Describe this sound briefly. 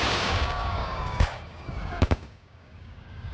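Aerial firework shells bursting overhead.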